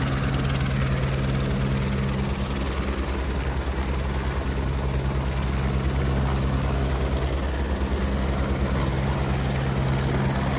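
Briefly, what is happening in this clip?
An Airbus H125 helicopter running on the ground, its turbine and main rotor giving a steady, unbroken hum.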